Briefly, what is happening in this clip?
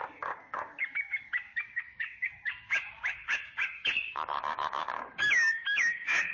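Myna singing.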